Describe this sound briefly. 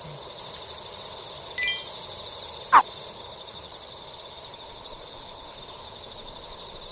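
Outdoor ambience: a steady high-pitched drone with a few short bird calls.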